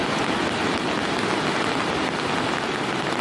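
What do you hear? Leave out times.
Steady, continuous rain, heard as an even hiss dotted with many small drop hits close to the microphone.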